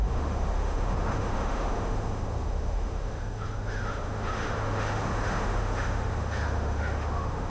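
A wave crashing on rocks in a loud splash lasting under a second, followed by a steady low wind rumble. From about halfway through, a series of short, harsh bird calls repeats every half second or so.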